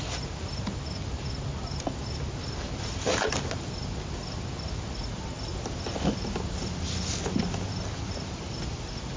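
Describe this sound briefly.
Insects chirping steadily in a faint, even pulse.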